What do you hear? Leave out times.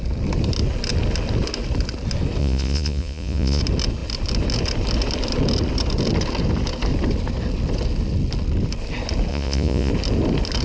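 Mountain bike riding fast down a dirt and gravel trail: the tyres rumble over the ground, with rapid rattles and clicks from the bike and a low rumble of wind on the microphone.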